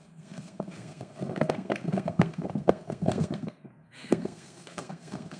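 Children's shoes being handled out of a cardboard box, dropping onto a cloth-covered floor and knocking against each other and the cardboard: a run of soft, irregular knocks, thickest in the middle, with a short pause near the end.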